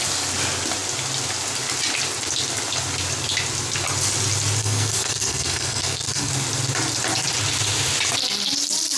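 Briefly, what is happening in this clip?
Marinated paarai (trevally) fish pieces, coated in rice flour and gram-flour masala, sizzling and crackling as they fry in hot oil in a kadai.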